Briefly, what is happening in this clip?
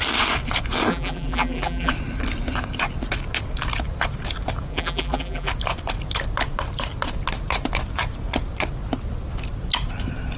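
A man eating natto with chopsticks: chewing.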